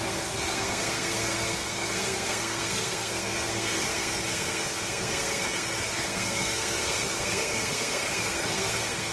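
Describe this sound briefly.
Deutz Agrotron 7250 tractor and trailed Dion forage harvester running together while chopping corn for silage: a loud, steady machine drone with several held tones.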